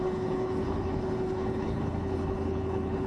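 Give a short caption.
Caterpillar 305.5E2 mini excavator's diesel engine and hydraulics running under working load as the grading bucket scrapes brush and soil. The sound holds a steady tone.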